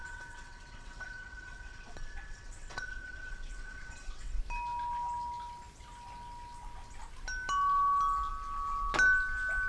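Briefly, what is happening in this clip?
Wind chimes ringing slowly, a few notes at a time, each sounding on and overlapping the next, with a couple of sharp knocks in between.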